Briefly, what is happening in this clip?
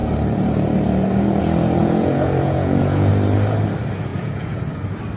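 A motor vehicle's engine running steadily.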